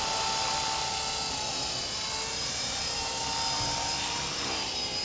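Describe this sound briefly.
CopterX 450SE electric RC helicopter's motor and rotor whining in flight, the pitch wavering as the throttle and blade pitch change.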